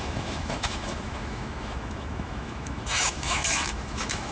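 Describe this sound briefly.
Plastic cable ties zipped tight around a folded wiring loom.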